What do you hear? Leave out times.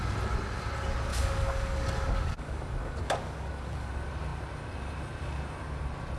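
Heavy vehicles running in a snowbound street: the engines of tow trucks and a stuck city bus make a steady low rumble, with wind gusting on the microphone in blizzard conditions.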